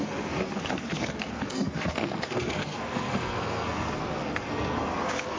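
Scuffle in a police car's back seat: clothing rustling and irregular knocks and bumps as an officer holds and restrains a man, busiest in the first half, then settling into a steadier rush of noise.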